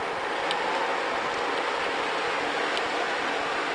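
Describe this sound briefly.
Rain starting to fall at the onset of a thunderstorm: a steady, even hiss with a few faint ticks.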